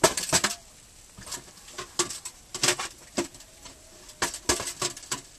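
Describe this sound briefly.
Laser-cut sheet-metal camp stove being opened out and assembled by hand: an irregular series of metallic clinks and clanks as its panels and clamps are handled and fitted together.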